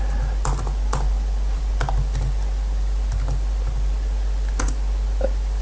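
Computer keyboard: a few separate keystrokes and clicks, spaced out with pauses between them rather than continuous typing.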